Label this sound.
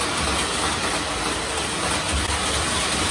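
toy train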